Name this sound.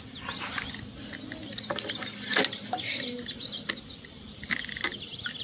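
kayak paddle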